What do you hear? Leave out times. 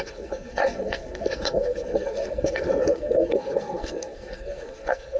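Muffled underwater sound picked up by a camera held below the surface over a coral reef: irregular sharp clicks and crackles over a steady dull hum.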